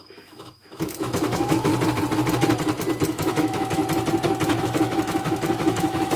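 A CNY portable computerized embroidery machine starts up about half a second in and stitches steadily, with a fast, even needle rhythm over a steady high hum. It is resuming after stopping mid-design at a jump stitch with no broken thread.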